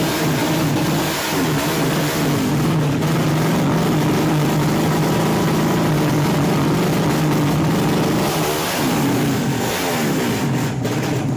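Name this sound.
motorcycle engine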